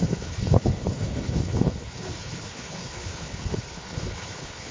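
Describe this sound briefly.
Steady hiss of steam from LMS Ivatt Class 2 2-6-0 steam locomotive 46512.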